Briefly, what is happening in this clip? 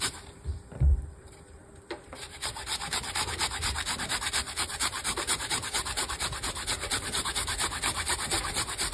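Fresh ginger root rubbed on a flat stainless-steel hand grater: quick, even rasping strokes in runs, with a few short pauses.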